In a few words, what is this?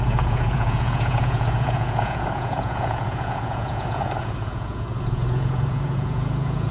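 engine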